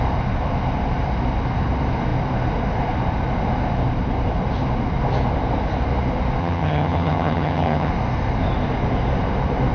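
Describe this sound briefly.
Electric commuter train running steadily at speed, heard from inside the carriage as a constant low rumble with a faint steady hum.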